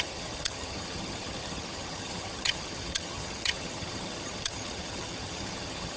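Six short, sharp clicks at uneven gaps that are all multiples of half a second, over a faint steady hiss.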